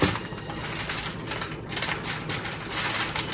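Aluminium foil crinkling and crackling in irregular clicks as it is pulled from the roll, torn and pressed over a baking pan.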